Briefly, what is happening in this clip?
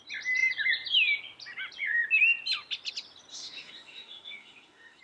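Male common blackbird singing: a run of phrases of quick rising and falling notes, several ending in very high, thin twitters.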